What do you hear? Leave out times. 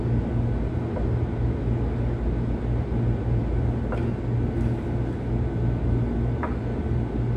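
A steady low machine hum, with a few light metallic clicks as a timing gear is worked by hand onto the gear train of a Caterpillar 3176 diesel engine.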